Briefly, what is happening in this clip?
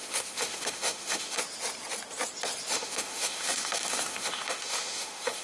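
Screwdriver turning a screw out of a plastic motorcycle fairing, giving a stream of small, irregular clicks and ticks from the screw, the tool and the handled plastic panel.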